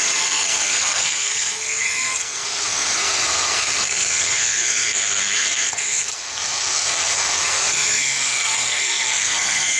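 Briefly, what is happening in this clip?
Bosch GWS 060 angle grinder running continuously, its cutting disc grinding into steel angle iron.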